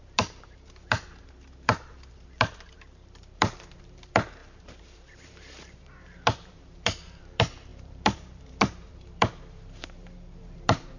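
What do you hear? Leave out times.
Fiskars X7 hatchet chopping branches off a fallen birch trunk (limbing).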